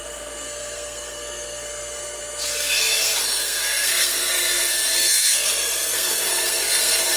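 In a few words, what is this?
table saw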